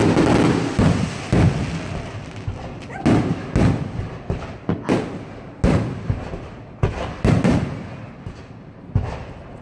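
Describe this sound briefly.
Aerial fireworks display.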